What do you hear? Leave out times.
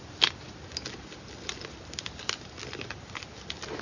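Gym chalk crushed and crumbled by hand in a tray of chalk chunks and powder: irregular dry crunches and snaps over soft powdery rustling.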